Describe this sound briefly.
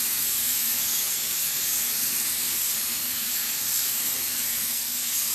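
3M compressed-air paint spray gun spraying a coat of paint: a steady, loud hiss of air and atomised paint.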